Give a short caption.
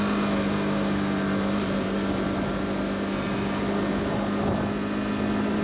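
Sport motorcycle engine running under way as the bike accelerates along the road, its pitch rising and falling with throttle and gear changes.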